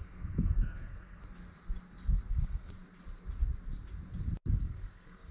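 Crickets trilling in one steady high tone over low, uneven rumbling. The sound cuts out for an instant about three-quarters of the way through.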